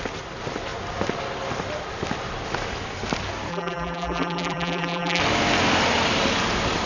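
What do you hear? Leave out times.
Footsteps on asphalt, walking at a steady pace.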